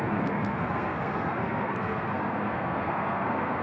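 Steady outdoor background noise: an even, unbroken hiss and rumble with no distinct events.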